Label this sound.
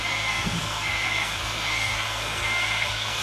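reversing beeper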